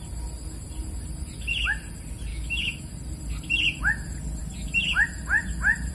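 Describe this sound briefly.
Bird calls.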